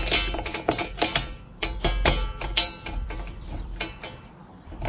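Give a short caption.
Socket ratchet clicking in quick runs as a small bolt is snugged into a spring nut inside a metal strut channel, with light metal clinks between the runs.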